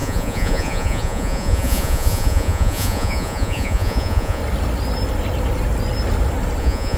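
Outdoor riverside ambience: a steady low rumble, over which a bird repeats a short high chirp about once a second.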